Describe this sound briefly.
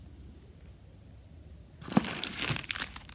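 Chocolate-bar wrappers crinkling as they are handled and moved about in a box, in two bursts.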